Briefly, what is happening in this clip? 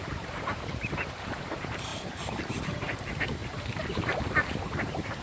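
Waterfowl calling: mallard ducks quacking and mute swans calling as they feed on bread.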